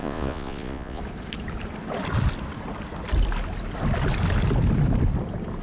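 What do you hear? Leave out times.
Kayak paddle strokes: water splashing and dripping off the paddle blades in quick irregular ticks, with water lapping at the hull.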